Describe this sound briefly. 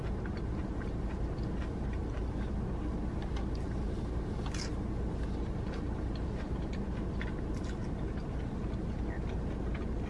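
A person biting into and chewing a cheesy jalapeño Mexican pizza.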